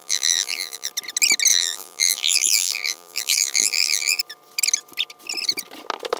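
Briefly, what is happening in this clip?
Fast-forwarded voices, pitched up into high chipmunk-like chattering in quick runs, with a few short rustling clatters and a faint steady hum underneath.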